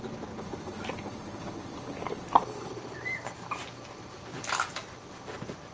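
Boxer puppies making soft scattered smacking and mouthing noises, with a short high squeak partway through.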